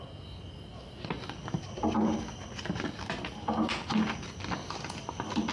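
Plastic release liner being peeled off the double-sided tape on the back of a microwave membrane keypad: irregular crackling and rustling clicks starting about a second in.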